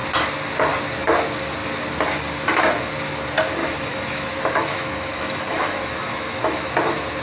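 A spatula stirring and scraping pointed gourd pieces through a thick masala in a nonstick frying pan, over a steady low sizzle; irregular scrapes and taps of the spatula against the pan, the loudest a little before the end. The masala is well fried down (kasha stage).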